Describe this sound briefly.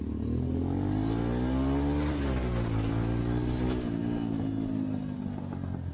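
Jawa motorcycle's single-cylinder engine pulling through city traffic. Its pitch climbs and drops back several times as it accelerates and shifts.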